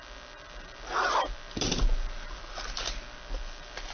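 A box cutter scraping through the plastic shrink wrap of a sealed trading-card box, with a short scrape about a second in. It is followed by a sharp knock, the loudest sound, and a few light clicks as the box and cutter are handled.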